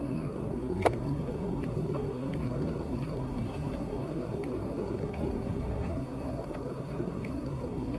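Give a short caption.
Car cabin noise from a dashcam: a steady low rumble of engine and tyres on the road, with a light regular ticking.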